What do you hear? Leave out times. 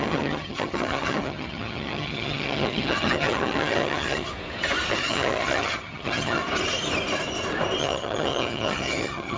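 A steam tank locomotive passing close by on the adjacent track, heard from a moving train: wheel clatter and rail noise.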